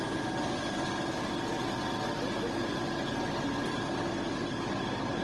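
Milk running from the tap of a stainless-steel bulk milk tank into a plastic bucket, over a steady machinery hum.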